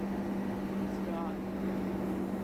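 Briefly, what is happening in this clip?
Tow boat's engine running steadily under load, holding an even pitch at constant pulling speed, over the rush of water and wind.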